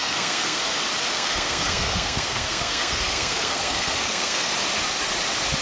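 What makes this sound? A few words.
waterfall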